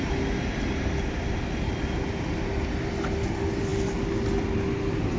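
Rodalies de Catalunya electric commuter train standing at the platform, humming steadily with a constant mid-pitched tone over a low rumble. A short sharp click comes near the end.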